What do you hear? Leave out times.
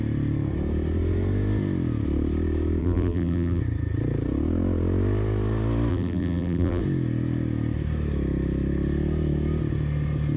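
Kawasaki KLX dual-sport bike's single-cylinder four-stroke engine under way, its revs rising and falling again and again as the throttle is worked, with a few knocks and clatters along the way.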